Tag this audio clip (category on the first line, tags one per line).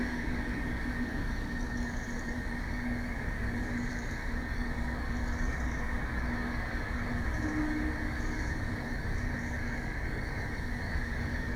Soundscapes > Nature
alice-holt-forest
data-to-sound
Dendrophone
field-recording
natural-soundscape
nature
phenological-recording
raspberry-pi
sound-installation
soundscape
weather-data